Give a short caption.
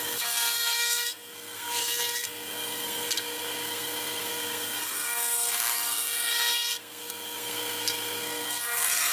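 A table-mounted router runs with a steady whine while a small wooden panel is fed by hand along the fence past the bit, cutting a raised-panel edge profile.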